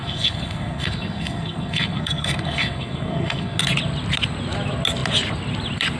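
Metal spoon stirring chopped vegetables in a ceramic bowl, with about ten sharp clinks against the bowl at uneven intervals.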